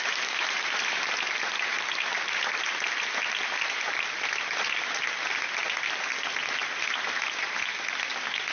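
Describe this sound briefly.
Audience applauding.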